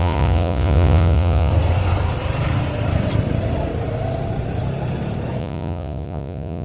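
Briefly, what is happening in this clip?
A road vehicle passing by.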